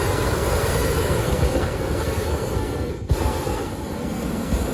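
Hot air balloon's propane burner firing in a long, loud rushing blast, with a brief break a little past three seconds in.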